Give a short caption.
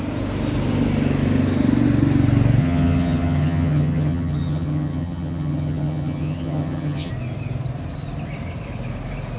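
Steady rushing of a fast, swollen river flowing through a stone culvert.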